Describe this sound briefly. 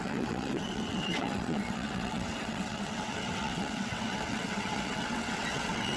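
Heavy diesel engines of a loaded dump truck and a Volvo wheeled excavator running, a steady low drone.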